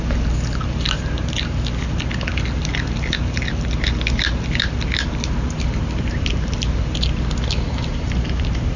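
Small dog crunching and chewing crumbled pieces of a dog biscuit: faint, scattered crisp crunches, a few sharper ones about four to five seconds in.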